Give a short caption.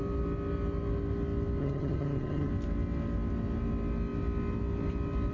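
A jetliner's turbofan engines at takeoff thrust, heard from inside the cabin during the takeoff roll: a loud, steady rumble with several steady whining tones over it.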